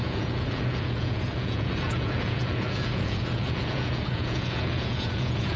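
Steady road and engine noise inside a car's cabin at highway speed, dominated by a deep hum.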